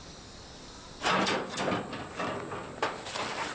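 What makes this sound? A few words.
liquid pouring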